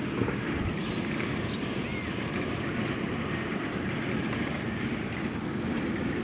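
Steady wind noise on the microphone with an even outdoor rumble, and a faint short chirp about one and a half seconds in.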